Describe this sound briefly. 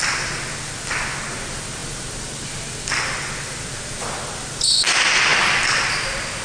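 Jai alai ball play in a large echoing fronton: a few faint knocks early on.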